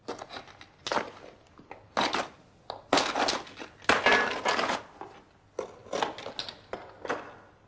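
Rubble and loose stone scraping and crunching as it is shifted by hand, in a dozen or so irregular bursts with short pauses between them.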